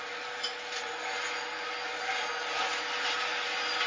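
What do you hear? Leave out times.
Steady hiss of rain heard through a window, with a few sharp ticks of drops striking, over a faint steady hum.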